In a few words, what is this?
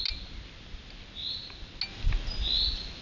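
bird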